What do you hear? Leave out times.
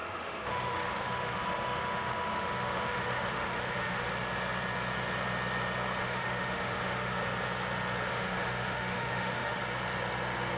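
A tracked armored bridge-launcher vehicle's engine runs steadily under load, with a low hum and a high steady whine, as its hydraulic launch arm raises and unfolds the Heavy Assault Scissor Bridge.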